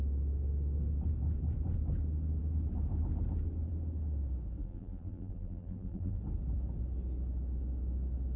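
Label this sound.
vehicle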